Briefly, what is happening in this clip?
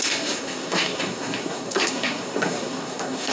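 Chalk writing on a chalkboard: a quiet, irregular run of sharp taps and short scratches as the letters are formed, over a faint steady room hum.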